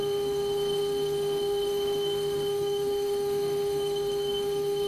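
Steady, even hum in the cockpit of a Piper Lance in cruise flight, one unchanging drone with no rise or fall.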